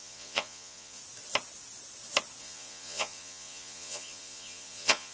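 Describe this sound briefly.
Kitchen knife slicing a fresh radish into rounds, each cut ending in a sharp knock on a plastic cutting board.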